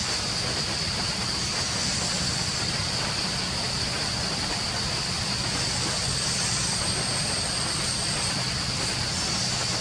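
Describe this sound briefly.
Steady, high-pitched drone of insects in the forest.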